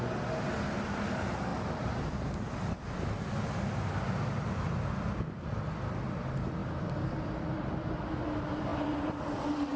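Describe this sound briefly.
A convoy of heavy army trucks, a fire engine and police motorcycles driving past close by. The engines swell and fade as each vehicle passes.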